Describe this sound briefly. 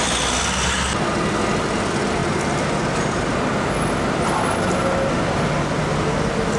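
Steady rumble of a moving vehicle heard from inside.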